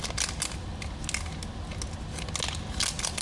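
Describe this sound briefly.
Clear plastic packaging bag crinkling and crackling in the hands as a small camera is unwrapped from it: irregular light crackles throughout.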